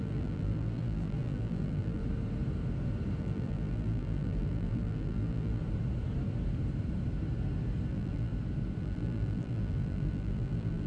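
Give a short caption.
Cabin noise inside a Boeing 737-700 on descent: its CFM56-7B turbofan engines and the airflow over the fuselage make a steady low rumble, with a faint steady hum above it.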